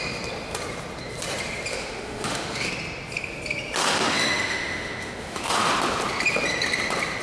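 Badminton rally: sharp racket-on-shuttlecock hits about once a second, with shoe squeaks on the court floor. A few louder bursts of noise that fade over a second or so.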